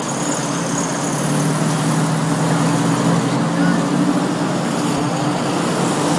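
Town street traffic: a steady hum of car engines and tyre noise on cobblestones.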